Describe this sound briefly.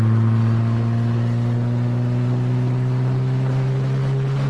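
Turbocharged Volvo 740 engine running at steady freeway speed, heard from inside the cabin, its pitch creeping slowly upward.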